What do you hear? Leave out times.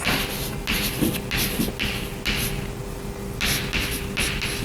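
Chalk writing on a blackboard.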